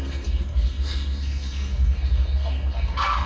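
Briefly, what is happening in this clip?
Chicken clucking.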